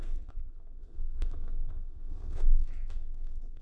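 Hands tearing open a mailed package: irregular tearing and crinkling of the packaging, with low bumps from handling it.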